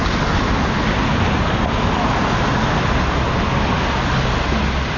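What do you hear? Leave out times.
Heavy rain falling in a steady hiss.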